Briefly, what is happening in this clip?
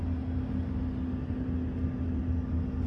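Steady airliner cabin noise during the descent to landing.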